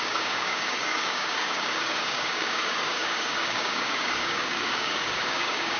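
Tropical rainforest ambience: a dense, steady hiss of insects with faint held high tones, and one brief high chirp a little past the middle.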